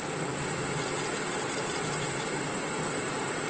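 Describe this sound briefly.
Metal lathe running steadily while a strip of abrasive tape is held against the spinning crankpin of a model engine crankshaft to polish it: an even running hiss and hum with a constant high-pitched whine over it.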